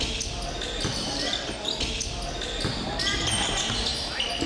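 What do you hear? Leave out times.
Live basketball game sound in a reverberant indoor hall: a ball dribbled on a hardwood court, short high-pitched sneaker squeaks, and indistinct shouting from players and spectators.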